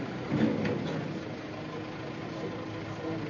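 Excavator diesel engine running steadily, with no rise or fall in pitch.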